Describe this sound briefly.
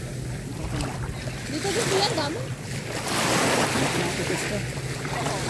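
Small waves washing in over a sandy shore.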